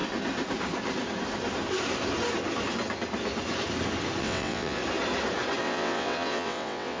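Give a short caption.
A freight train's cars (boxcars, tank cars and covered hoppers) rolling steadily past close by. It gives a continuous rumble of steel wheels on rail, with a constant patter of clicks and clacks from the wheels and trucks.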